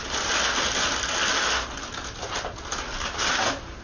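Clear plastic bag crinkling and rustling as it is scrunched in the hands, in irregular bursts for about the first two seconds, then a few lighter rustles.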